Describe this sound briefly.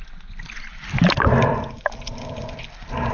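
Water splashing and sloshing around a snorkeler's action camera as it moves at and below the surface, with gurgling and bubbling underwater. The splashes come unevenly, a few louder ones standing out.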